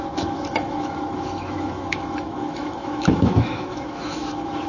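Close-up chewing and mouth sounds of a man eating rice noodles: soft wet clicks, with two louder mouth sounds in quick succession about three seconds in, over a steady low hum.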